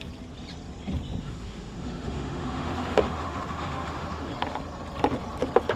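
Small boat's motor idling with a steady low hum. A few sharp knocks and clicks come in the second half.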